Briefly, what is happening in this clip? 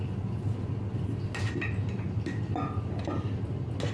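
Glass flour jar and kitchenware being handled as flour is scooped out.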